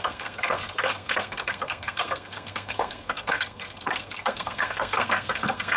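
Wire mesh basket of an electric deep fryer clicking and rattling as two skewered spiral-cut potatoes are set into it and shifted, a run of small irregular taps and scrapes.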